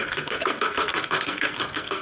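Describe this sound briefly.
Fork beating raw eggs in a stainless steel bowl.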